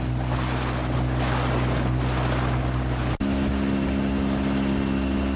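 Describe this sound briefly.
Motorboat engine running steadily, with wind on the microphone and the rush of water against the hull.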